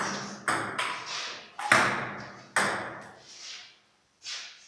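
Table tennis rally: the ball clicking in turn off the paddles and the table, a hit or bounce every half second to a second, each click ringing on in the bare room. The last click comes shortly before the end.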